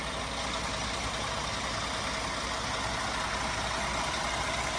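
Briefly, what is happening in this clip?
Scania P370 tipper truck's 9-litre five-cylinder diesel engine idling steadily.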